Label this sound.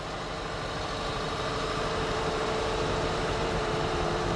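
crane engine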